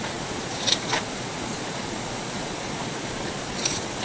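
Steady outdoor background hiss, with a few faint short clicks about a second in and again near the end.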